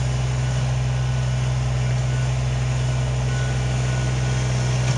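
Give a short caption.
Diesel engine of a compact loader or tractor running steadily, a constant low drone that dips briefly a few times.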